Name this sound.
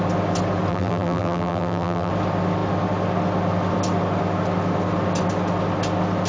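microwave oven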